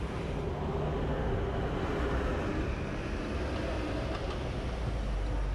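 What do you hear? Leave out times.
Hong Kong double-decker tram running on street rails amid city traffic: a steady mix of road noise and the tram's own rumble.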